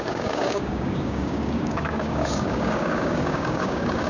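Steady rolling rumble of wheels on paving.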